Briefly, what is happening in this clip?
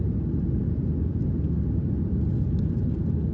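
Steady low rumble of a jet airliner's engines and rushing air, heard inside the passenger cabin during the climb after takeoff.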